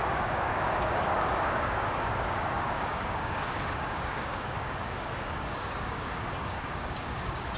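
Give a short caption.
Steady road traffic noise.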